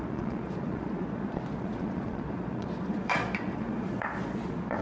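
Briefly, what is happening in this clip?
A spoon clicking and tapping against a plate as mushroom and tomato filling is spooned into a tart shell.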